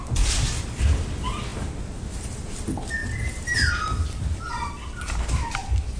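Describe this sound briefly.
Westie puppy whimpering.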